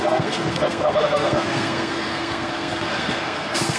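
Open-air pitch ambience: faint distant voices over a steady hum, with a few soft knocks of a football being dribbled on grass.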